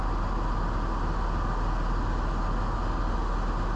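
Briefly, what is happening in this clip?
A helicopter in flight: the steady, unbroken drone of its engine and rotor.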